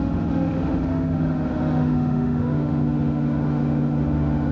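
Gas-engined pickup truck, a Dodge Ram, running hard at high revs under load as it drags a weight-transfer pulling sled. Its engine drone holds steady and loud.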